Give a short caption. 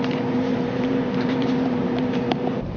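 A plastic lid being pressed and snapped onto a paper coffee cup: a few light clicks.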